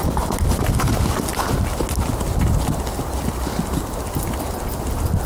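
A pony's hooves beating on arena sand at a trot, a steady run of soft hoofbeats a few times a second.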